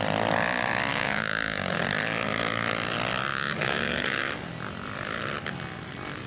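Motocross dirt bike engine revving hard, its pitch rising and falling as the rider works the throttle. Loud for the first four and a half seconds, then drops to a quieter level.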